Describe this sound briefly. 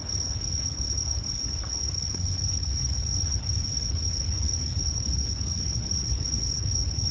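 A steady high-pitched whine that does not pulse, over a low rumbling noise.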